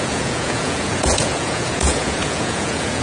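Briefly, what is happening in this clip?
Benman survival hatchet, with a 600 g carbon-steel head on a fiberglass handle, chopping into dry dead wood: four sharp strikes at uneven intervals.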